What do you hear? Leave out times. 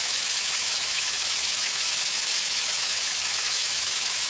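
French fries deep-frying in the oil of an electric deep fryer: a steady sizzling hiss with faint crackles.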